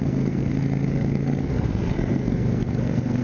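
Cruiser motorcycle's engine running at a steady cruising speed, heard from the rider's seat, with a slight change in its note about halfway through.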